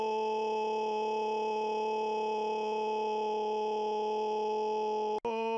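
A loud scream held on one steady pitch. It breaks off for a split second about five and a half seconds in, then carries straight on at the same pitch.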